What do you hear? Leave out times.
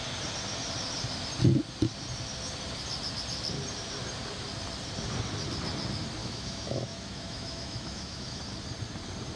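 A chorus of cicadas buzzing in a high, pulsing drone.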